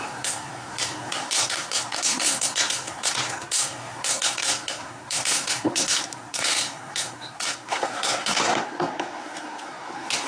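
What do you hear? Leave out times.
Popcorn kernels popping in a covered nonstick wok: many irregular sharp pops, with kernels knocking against the perforated silicone lid and the pan.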